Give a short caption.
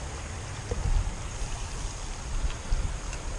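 Creekside ambience.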